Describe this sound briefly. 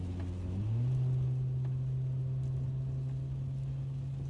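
Honda Accord driving on a wet highway, heard from inside the cabin: a steady engine drone over tyre and rain noise.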